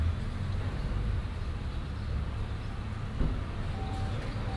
Sec., Tailin Rd., Taishan Dist. - Traffic sound
bird sound, Traffic sound